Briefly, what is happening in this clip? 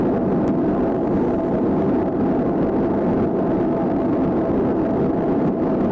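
Steady rush of tyre and wind noise from a bicycle riding along asphalt.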